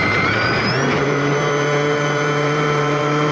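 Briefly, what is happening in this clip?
Electric motor and propeller of an RC Sbach 342 model aerobatic plane spooling up for the takeoff roll, heard from a camera inside the model's cockpit.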